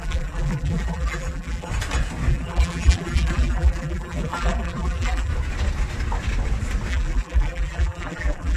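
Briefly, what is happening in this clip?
Steam roller's steam engine running close by: a steady low rumble with irregular clicks and knocks from its moving parts.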